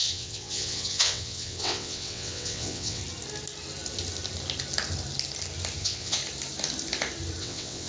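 Fryums sizzling and crackling in hot oil in a kadhai as they puff up, stirred with a perforated metal spoon. A sharp burst of sizzle comes a moment in, as the last pieces go into the oil, then a steady crackle with scattered clicks.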